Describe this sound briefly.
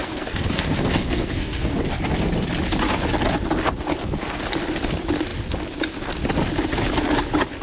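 Electric mountain bike ridden over a rough dirt trail: wind buffets the action camera's microphone over a steady rumble of tyres, with frequent knocks and rattles from the bike.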